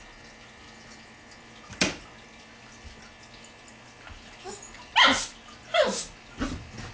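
Shetland sheepdog puppy giving two sharp yips about four and a half and five and a half seconds in, then a long whine that rises and holds near the end.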